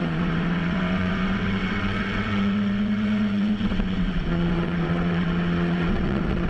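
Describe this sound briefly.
Formula Ford 1600 race car's Ford Kent four-cylinder engine heard from on board at racing speed, over the rush of wind and road noise.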